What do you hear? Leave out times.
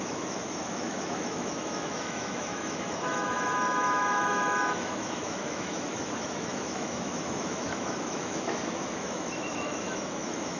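Busy city street ambience: a steady mix of traffic and crowd noise.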